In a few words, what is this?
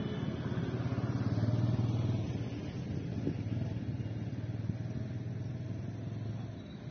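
motorcycle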